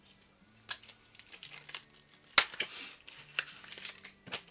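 Crinkling and crackling of a foil Pokémon booster-pack wrapper being handled and torn open, a few sharp crackles with the loudest about two and a half seconds in.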